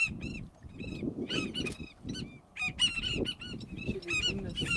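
A flock of birds calling over one another: rapid, repeated high honking calls from several birds at once, with no break.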